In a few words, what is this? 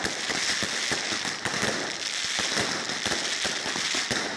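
firecrackers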